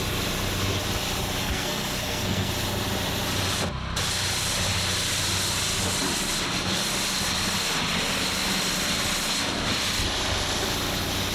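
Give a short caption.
Pressure washer lance jetting water onto block paving: a steady spray hiss over the low hum of the machine's engine.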